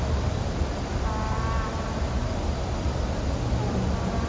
Listening to the city from the 16th floor of Anstey’s building, Saturday night…
from the playlist: Seven City Soundscapes: